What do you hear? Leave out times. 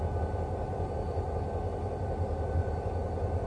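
Diesel locomotive engine idling steadily on a slowly turning railway turntable: a deep, even hum with a faint steady whine above it.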